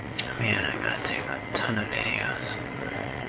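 A soft whispered voice with a few sharp clicks, over a steady low hum.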